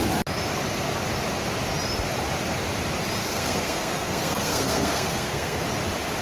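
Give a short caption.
Mountain river rapids rushing steadily over boulders.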